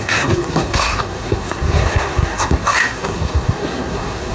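Close-miked mukbang eating sounds: chewing with wet mouth clicks and smacks. Near the end, a fork scrapes through the noodles.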